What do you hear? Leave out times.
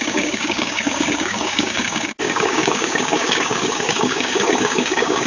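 Steady rushing of flowing stream water, an even loud wash of noise, with a few brief sharp ticks and rustles of leaves and stems being handled.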